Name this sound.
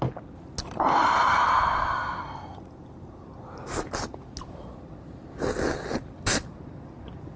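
exhale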